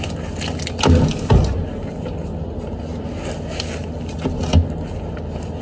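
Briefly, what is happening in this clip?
Rummaging through a leather backpack on a desk: light rustling and small clicks.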